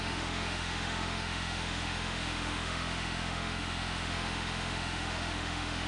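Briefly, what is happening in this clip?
Tractor diesel engine running steadily at an even speed, with no revving or change in pitch.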